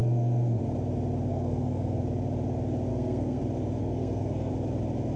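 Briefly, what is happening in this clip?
Cabin drone from a 2013 Ford F-150's 5.0 V8 through a Flowmaster exhaust with a 40 series muffler, heard inside the cab as the truck picks up to 75 mph.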